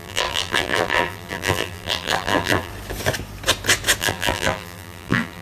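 An ink blending tool with a foam pad is dabbed and swiped along the edges of a sheet of patterned paper, distressing them with black ink. It makes an irregular run of short taps and scuffs on the paper.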